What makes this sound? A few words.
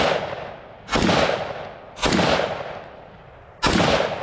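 rifle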